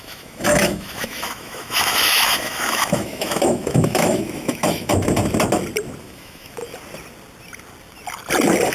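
A few sharp knocks and some rustling as a largemouth bass is handled in a small boat, then a splash about eight and a half seconds in as the fish is let go back into the water.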